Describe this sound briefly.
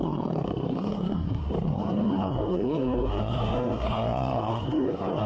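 Enduro dirt bike engine running loud under hard riding, its pitch rising and falling again and again as the throttle is opened and closed over rough trail.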